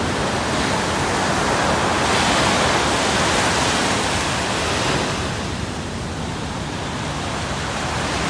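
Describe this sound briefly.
Surf.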